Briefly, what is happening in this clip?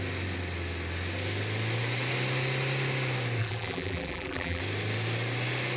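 Toyota Innova engine running at raised revs after a decarbonising service, heard at the exhaust tailpipe, to blow the loosened carbon out as black smoke.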